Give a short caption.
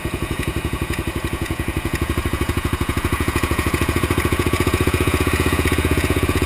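Honda XR650L single-cylinder four-stroke engine of a street-legal three-wheeler running at low road speed.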